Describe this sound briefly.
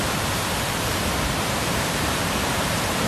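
High water on the Potomac River pouring over Dam 5 and churning in the whitewater below: a steady, even rush of falling water.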